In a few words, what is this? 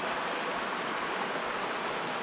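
creek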